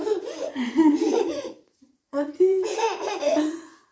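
A toddler laughing in two long stretches, the second starting a little after the middle.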